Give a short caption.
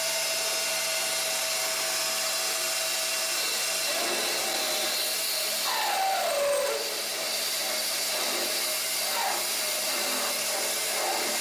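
CNC lathe running and turning a metal bar with an insert cutting tool: a steady machine whir and hiss with a held tone.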